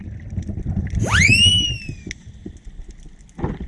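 Underwater ambience with a low rumble. About a second in, one whistle-like tone sweeps sharply up in pitch and then sinks slowly, lasting about a second. A short faint burst comes near the end.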